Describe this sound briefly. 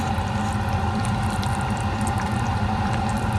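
Pot of sotanghon noodle soup bubbling: small scattered pops over a steady low hum.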